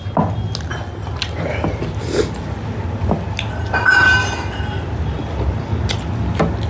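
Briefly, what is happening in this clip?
Close-up chewing of rice and curry eaten by hand, with many short wet mouth clicks scattered throughout.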